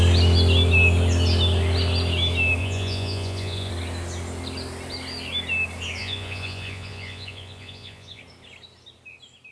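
Birds chirping over a steady low drone, the whole bed fading out smoothly over several seconds.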